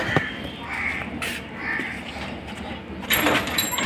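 Two faint bird calls about a second apart, followed near the end by a brief rustle with a light metallic clink.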